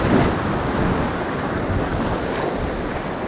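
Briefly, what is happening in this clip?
Sea surf surging and breaking against the rocks below, rising and easing in several swells, with wind buffeting the microphone.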